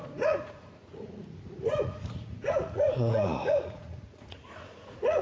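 Small dog barking repeatedly, in quick runs of two to four short barks with brief pauses between them.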